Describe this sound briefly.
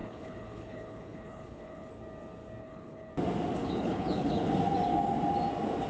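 Keikyu electric trains running on the rails: a loud passing train with wheel-and-rail noise and a steady whine.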